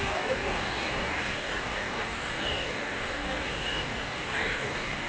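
Busy city street ambience: a steady rumble of traffic with scattered voices of passers-by, and a couple of short, faint high beeps.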